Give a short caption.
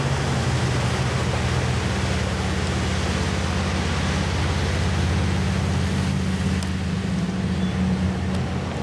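Fire boat's engines running hard while its water-cannon monitor sprays: a steady engine drone whose pitch shifts a little now and then, under a constant rushing noise.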